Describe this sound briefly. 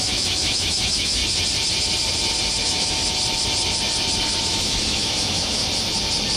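Summer insects buzzing steadily in a high, fast-pulsing drone, over a low rumble.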